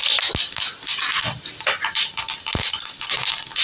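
Cumin seeds sizzling and spluttering in hot oil in a kadai: a hiss with irregular small crackles and pops, two of them sharper cracks, about half a second in and near three seconds.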